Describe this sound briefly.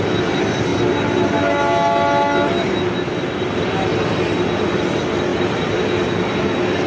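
Mumbai suburban EMU electric train at a platform.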